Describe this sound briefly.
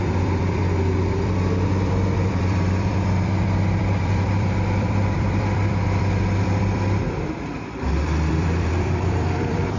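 Shantui DH17C2 bulldozer's diesel engine running steadily with a low drone.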